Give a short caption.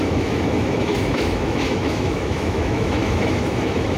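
Broad-gauge passenger train running through a rail tunnel, heard from an open coach doorway: a loud, steady rumble of wheels on rails with scattered sharp clicks.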